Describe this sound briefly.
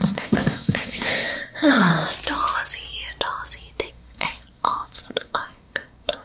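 A woman's soft whispering and murmured 'mm' sounds as she reads to herself.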